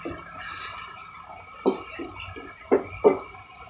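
Wooden spatula scraping and knocking in a frying pan while diced chicken and garlic fry, with a short sizzling hiss a little under a second in. About six strokes, unevenly spaced.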